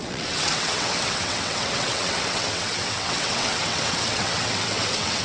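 Steady rushing noise of wind and water aboard a moving passenger boat at sea.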